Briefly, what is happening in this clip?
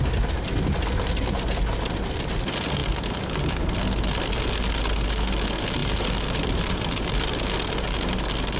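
Steady rain falling, with a low rumble underneath; the tone of the rain changes abruptly a few times.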